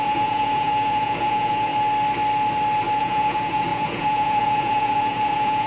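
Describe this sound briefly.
A steady whine held at a single pitch throughout, over faint room noise.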